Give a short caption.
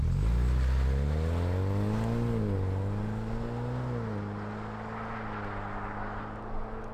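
Ford Bronco's 2.3 L EcoBoost turbocharged four-cylinder pulling away from a standstill at wide-open throttle, several times in a row: each run climbs in pitch, dips at an upshift and climbs again as the truck drives off. The runs are heard through the stock exhaust and through a Fast Intentions axle-back exhaust.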